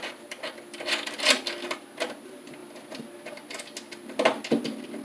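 Irregular light metallic clicks and taps from a Romex cable connector being fitted into a knockout in the bottom of a steel breaker panel, with a couple of sharper clicks about one and a half seconds in and near the end.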